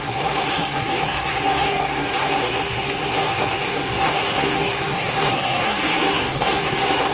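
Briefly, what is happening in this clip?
Electric sheep shears running steadily, a constant motor hum with an even whir over it.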